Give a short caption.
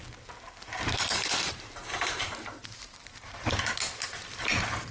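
A few sharp clicks of metal tools being fitted together.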